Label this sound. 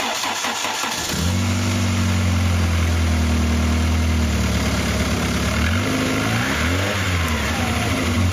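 car engine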